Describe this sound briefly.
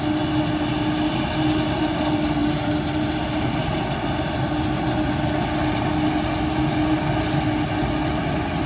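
Fendt 828 Vario tractor's six-cylinder diesel running steadily as it pulls a silage trailer past at close range.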